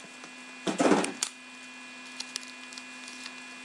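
A trading card pack wrapper torn open and rustled, with one loud tearing rip about a second in, followed by a few faint clicks of cards being handled. A steady low hum runs underneath.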